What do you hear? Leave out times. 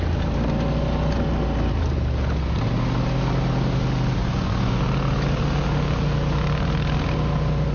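Off-road vehicle engine running under load, its pitch rising and falling again and again as the throttle is opened and eased off.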